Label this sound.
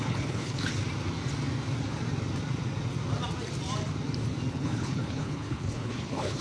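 traffic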